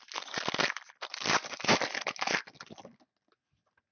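A foil trading-card pack being torn open and crinkled in the hands: two spells of crackly tearing, each about a second long, dying away about three seconds in.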